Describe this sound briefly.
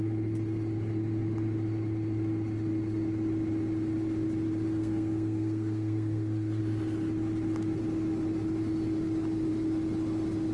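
Steady engine noise heard inside the cabin of a Boeing 767-300ER, seated just ahead of its GE CF6 turbofan: a constant hum with a steady whine.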